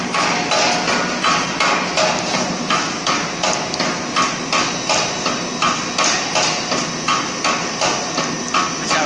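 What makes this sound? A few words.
cutting machine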